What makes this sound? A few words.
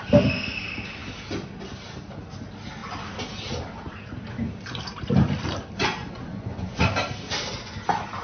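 pouring water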